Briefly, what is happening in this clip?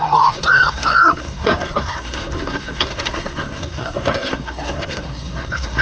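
Walker hound puppies whimpering and squealing in short, high, arching cries that come and go, with a few light knocks among them.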